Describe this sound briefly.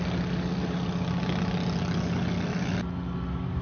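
Steady engine hum of idling motor vehicles under outdoor noise.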